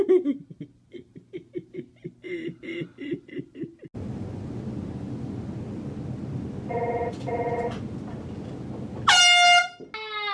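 Air horn blasted twice near the end, two loud blasts of about half a second each with a yelp between them. Before that, short bursts of a person's voice, then steady room noise with two brief tones.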